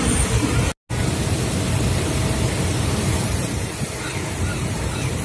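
Road traffic noise: a steady low rumble of vehicle engines and tyres, broken by a short gap of silence about a second in.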